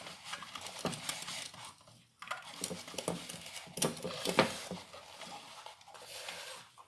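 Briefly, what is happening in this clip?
Toilet paper rustling and scraping over the metal casing of a vacuum cleaner motor as it is wiped clean of dust. There are irregular rubbing strokes and an occasional sharp click of the motor or its wires being handled.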